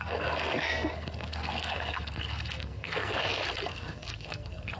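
Shallow water sloshing and splashing in two rushes, about half a second in and again about three seconds in, as a man wades and pushes the bamboo pole of a lift net through the water.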